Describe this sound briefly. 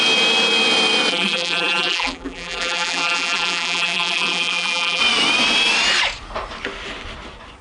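Ryobi 18V cordless drill boring pocket holes into plywood through a pocket-hole jig.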